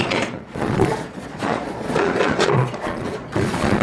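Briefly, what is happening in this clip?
Cardboard box being opened: irregular scraping and rubbing of cardboard on cardboard as the inner box slides out of its outer sleeve.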